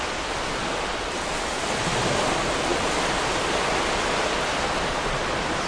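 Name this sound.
ocean waves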